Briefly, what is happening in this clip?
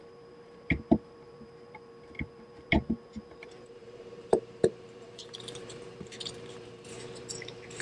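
Hand screwdriver driving small screws into a stainless switch plate.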